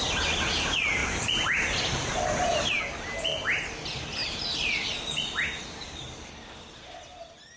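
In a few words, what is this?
birds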